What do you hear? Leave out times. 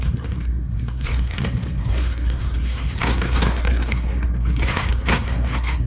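Paper and plastic packaging of a Foley catheter kit being handled and unwrapped.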